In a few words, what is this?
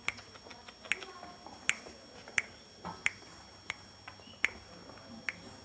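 finger snap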